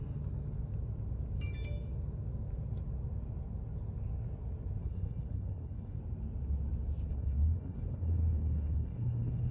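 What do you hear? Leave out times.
Low, steady rumble of a car's engine and tyres heard from inside the cabin while driving slowly, with a few faint clicks.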